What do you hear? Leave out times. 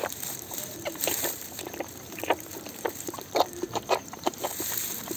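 A mother dog licking and chewing over her newborn puppies, with many quick wet clicks and smacks.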